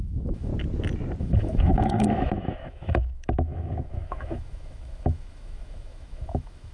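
Water sloshing and splashing against a camera pushed below the surface beside a small boat, heard muffled and gurgling from underwater. Several sharp knocks come through, two near the start and more spread through the middle.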